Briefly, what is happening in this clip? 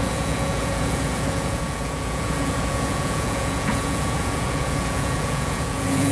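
Water-well drilling rig running steadily: a constant machine hum with several held tones.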